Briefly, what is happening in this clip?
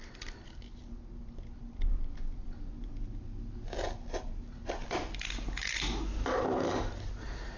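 A blade scraping through the seal sticker on a small cardboard box.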